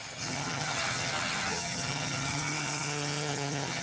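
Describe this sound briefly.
Rally cars driving flat out on a gravel stage, three separate runs, each engine revving hard with its pitch rising and falling through gear changes.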